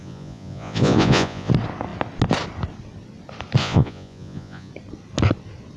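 Irregular clusters of sharp knocks and scuffs, about five bursts with quiet between them, from a phone camera being handled and bumped.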